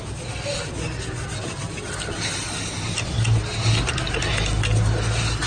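A cotton cloth rubbed briskly back and forth over a Royal Enfield Continental GT 650's chrome exhaust pipe, buffing off dried nickel-powder polish: repeated scratchy scrubbing strokes. A few sharp clicks come in the second half.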